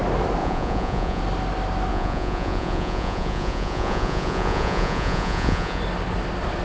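Water rushing steadily down the start of a raft water slide, with a low steady hum underneath.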